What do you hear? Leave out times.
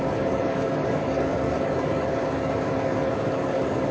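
Putzmeister 49-5 concrete pump truck's engine and hydraulic pump running steadily, a constant drone with a steady hum, while the plunger cylinders' solenoid valve is switched on again. That solenoid valve is stiff and sticking, so the plunger cylinder pressure fails to build.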